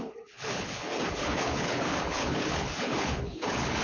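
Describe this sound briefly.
Stiff stick broom scrubbing a wet, soapy metal door in rapid back-and-forth strokes, with two short pauses between bouts.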